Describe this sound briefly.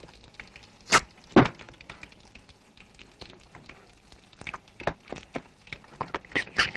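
Three sharp knocks.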